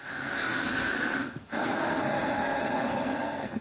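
A person breathing deeply and audibly close to the microphone: two long breaths, the second longer than the first.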